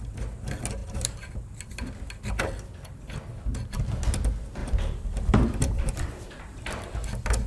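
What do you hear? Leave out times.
Hands working the small brass lock of a wooden cabinet door: many light clicks, rattles and knocks.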